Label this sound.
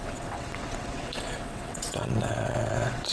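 mouse clicks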